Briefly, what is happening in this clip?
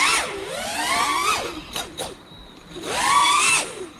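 FPV freestyle quadcopter's four Ethix Stout v3 brushless motors and props whining, the pitch surging up and dropping back again and again with the throttle punches.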